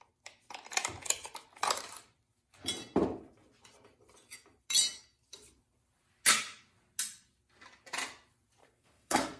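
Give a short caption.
A series of separate sharp metallic clinks and knocks: a T-handle socket wrench and the small nut, washer and cover plate from a chainsaw's bar cover being handled and set down on a workbench.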